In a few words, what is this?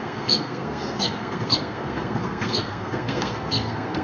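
bird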